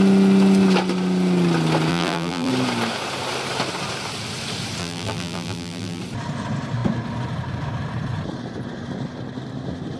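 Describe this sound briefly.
A heavy dump truck's diesel engine is held at high revs while it tips its load of rock.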